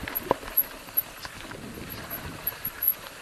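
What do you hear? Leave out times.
Mountain bike riding down a rough grassy trail: tyres rolling over uneven ground, with irregular knocks and rattles as the bike hits bumps and stones.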